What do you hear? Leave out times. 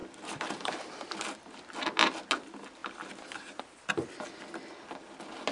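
Small screwdriver scraping and clicking against the plastic of a self-contained mobile home light switch while turning its locking lugs: a scattered series of light ticks and scratches.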